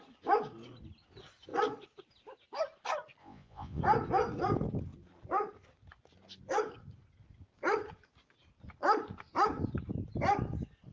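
Dog barking: well over a dozen short, sharp barks, in irregular clusters with brief pauses between.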